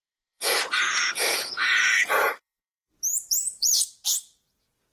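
Animal calls: a harsh, noisy call lasting about two seconds, then a quick run of short, very high-pitched chirps and a few brief squeaks.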